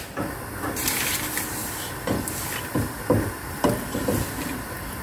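Plastic slotted spatula stirring a thin curry in a nonstick pot: a brief scrape at the start, then a handful of short knocks and scrapes against the pan.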